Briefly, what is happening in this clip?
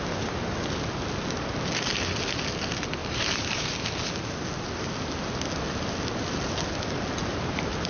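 Steady rushing of river water under sharp pops from a wood campfire.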